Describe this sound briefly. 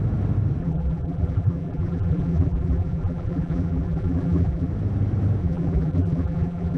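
A car driving at a steady speed: a constant low engine drone under tyre and road noise.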